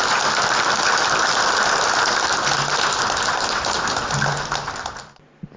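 A large audience applauding warmly, a dense clatter of many hands clapping. It cuts off abruptly about five seconds in.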